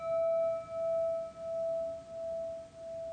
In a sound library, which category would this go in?
Sound effects > Objects / House appliances